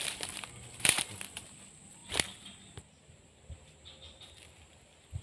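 Close rustling with a run of small clicks, and two sharp knocks about one and two seconds in; it then dies down to faint background noise.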